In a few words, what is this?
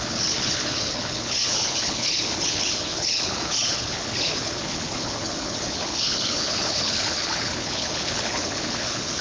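water hose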